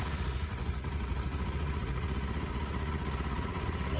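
KTM 390 Adventure's single-cylinder engine, just fired up on the electric starter, running at a steady idle with an even pulse.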